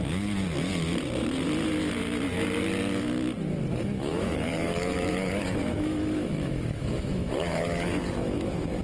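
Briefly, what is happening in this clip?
Dirt bike engine revving up and down without a break as it is ridden hard over a rough dirt track, the pitch climbing and dropping with throttle and gear changes, heard close up from a camera mounted on the bike.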